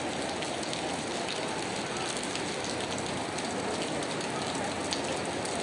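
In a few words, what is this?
rain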